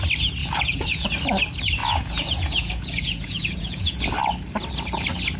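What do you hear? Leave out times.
Chickens clucking close by while dogs eat from a metal bowl, with scattered clicks and knocks.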